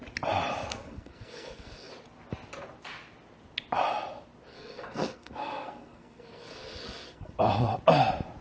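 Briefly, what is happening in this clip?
A person eating spicy noodles with metal chopsticks.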